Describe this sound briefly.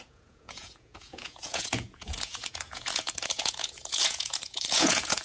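Foil trading-card pack wrapper being torn open and crinkled, after a few light clicks of cards being handled.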